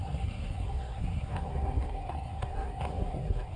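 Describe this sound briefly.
Wind buffeting the camera microphone in flight under a tandem paraglider, a steady low rumble. A steady, slightly wavering high tone runs over it.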